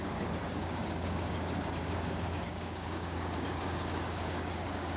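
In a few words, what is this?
combine harvester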